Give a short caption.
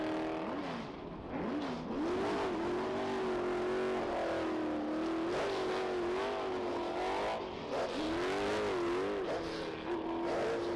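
Formula 5000 racing cars' V8 engines running loud while stationary, the throttles blipped again and again so the pitch keeps rising and falling, with several engines overlapping.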